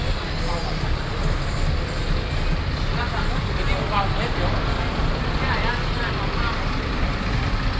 桃園區延平路, Taoyuan City - Southeast Asia Shop Street
Walking in the street, Southeast Asia Shop Street, Binaural recordings, Sony PCM D100+ Soundman OKM II
Taoyuan District, Taoyuan City, Taiwan